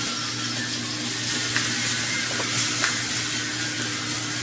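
Diced chicken and onion sizzling in a frying pan, with a few light clicks as the mixture is stirred against the pan.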